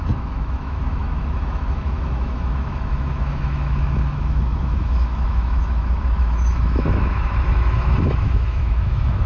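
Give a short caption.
Vehicle engine idling, heard from inside the parked cab as a steady low rumble.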